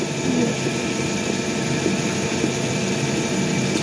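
Steady mechanical drone with several constant hum tones, like a motor running.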